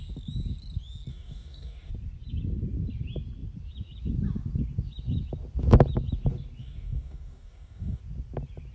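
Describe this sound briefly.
Small birds chirping and trilling throughout.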